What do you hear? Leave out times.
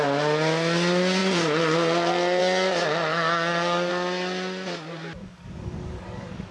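Rally car engines revving hard as the cars accelerate past one after another, each climbing in pitch and dropping back at every upshift.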